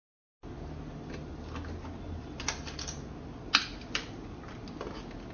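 Sharp plastic clicks and taps, four or five of them close together near the middle, as plastic opening picks are worked around the edge of an iPhone 7 held by a suction cup, separating the screen from its adhesive. A low steady hum runs underneath, and the sound begins after a brief dead silence.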